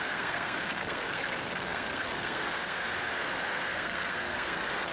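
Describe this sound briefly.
Flex-wing microlight trike in cruising flight: the engine drones steadily under a loud, even rush of wind over the microphone.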